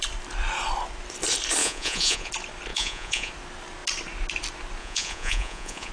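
Close-miked mouth sounds of a person chewing food, with many short, sharp crunches scattered throughout.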